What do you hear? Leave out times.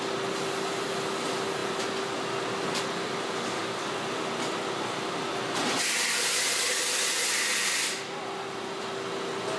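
Automated hot air solder leveling (HASL) machine running with a steady hum.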